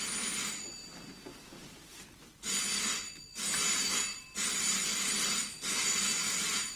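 Doorbell ringing violently in long rings: one ring stops about half a second in, then after a short pause four more follow in quick succession, each about a second long.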